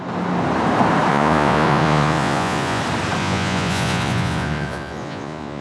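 A motor vehicle's engine and road noise, swelling over the first second, holding steady, then easing off about five seconds in.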